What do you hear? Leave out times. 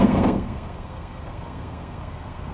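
Plywood dory hull being rolled over by hand on support ropes, giving wooden thumps and knocks.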